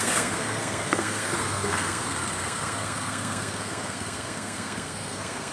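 Steady background street traffic noise, with a faint low hum in the first half and a few light clicks, easing off slightly.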